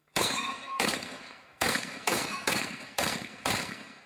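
Shotgun fired rapidly, eight shots at uneven gaps of about half a second, starting a third of a second in. Each shot rings out and fades before the next.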